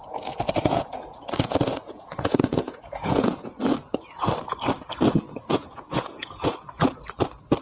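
Hard ice coated in matcha powder being bitten and chewed: sharp crunches, several a second, with a dense crackling run about half a second in, as the bitten-off piece is broken up between the teeth.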